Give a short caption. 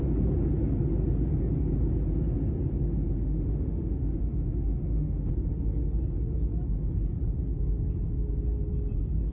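Cabin noise of an Airbus A320-200 landing and rolling out on the runway.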